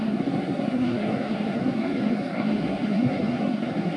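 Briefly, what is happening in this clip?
Water rushing steadily over a river weir.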